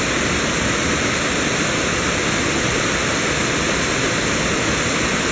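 River water rushing past, a steady, even noise of fast-flowing water.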